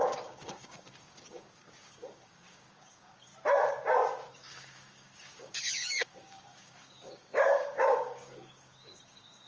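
A dog barking in short pairs, about four seconds apart. There is a brief hiss about five and a half seconds in.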